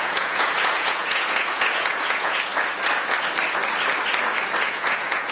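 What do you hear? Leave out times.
Audience applauding.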